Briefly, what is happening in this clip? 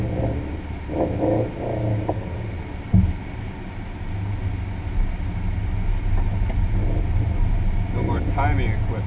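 A normally aspirated Subaru's engine idling, heard from inside the cabin as a steady low rumble.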